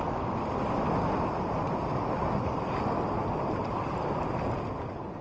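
Steady rush of wind and water aboard a small sailing yacht sailing upwind, fading out near the end.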